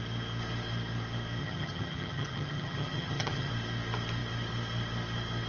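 Steady motor hum of a room appliance, with a few faint light clicks.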